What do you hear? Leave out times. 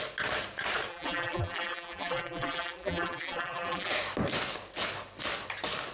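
Brownie batter being stirred by hand in a plastic mixing bowl.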